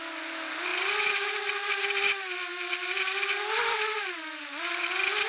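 FPV racing quadcopter's brushless motors and propellers whining, the pitch rising and falling with the throttle.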